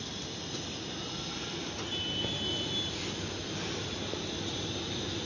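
Steady outdoor city background noise, mostly a low hum of distant traffic, with a few faint brief high tones, one pair about two seconds in.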